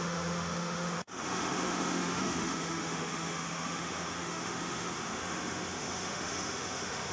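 Tractor-driven wheat thresher running steadily: an even engine hum under a dense rushing noise, broken by a momentary dropout about a second in.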